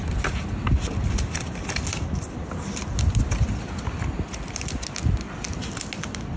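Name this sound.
foil wrapper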